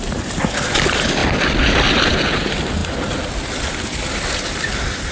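Bicycle tyres rolling over wet fallen leaves and mud on a forest trail, with a few sharp rattles and clicks from the bike about half a second in, under low wind rumble on the chest-mounted microphone.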